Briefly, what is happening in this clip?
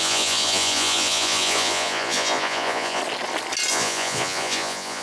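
Tap water running into a plastic pitcher while a metal spoon stirs mashed roasted ripe plantain, with a few sharp knocks of the spoon against the pitcher.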